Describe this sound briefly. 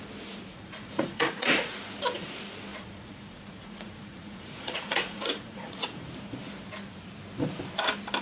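Small hard-plastic Playmobil toy parts clicking and clacking as a folding table and folding chairs are folded and set down on a tabletop: scattered clicks.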